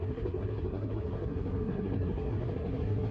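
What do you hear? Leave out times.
Three-cylinder BR Standard Class 8P steam locomotive 71000 Duke of Gloucester working hard up a long gradient with a passenger train, its exhaust beating rapidly and growing steadily louder as it approaches.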